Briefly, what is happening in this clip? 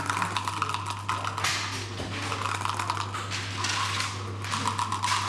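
Checkers clacking as they are slid and set down on a wooden backgammon board, with dice rattling across it, in irregular runs of sharp clicks over a steady low hum.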